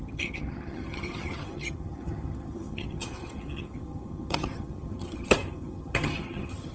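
Handling noise of a paper model car being turned over and set down by hand: light rustling of the paper and card with a few soft taps and clicks, the sharpest about two-thirds of the way through, over a steady low hum.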